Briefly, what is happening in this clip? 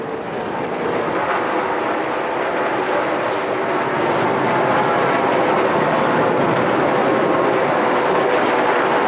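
A pack of NASCAR Cup stock cars running at full speed in the draft: a steady V8 engine drone that slowly grows louder.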